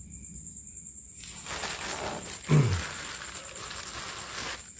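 Plastic packaging rustling and crinkling as a new oil filter is handled out of its bag, over a steady high cricket trill. About halfway through, a short low sound falls in pitch, the loudest moment.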